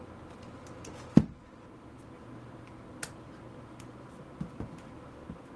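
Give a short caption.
Handling noise from a DSLR camera body and a small precision screwdriver on a tabletop: scattered light clicks and taps.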